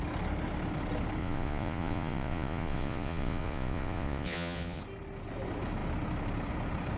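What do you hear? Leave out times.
Cummins ISB 5.9-litre inline-six turbo diesel of a 1997 Ford F800 truck running steadily.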